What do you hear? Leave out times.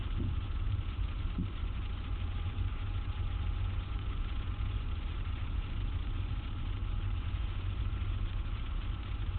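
Steady low rumble of city street traffic with engines idling, and a few brief knocks.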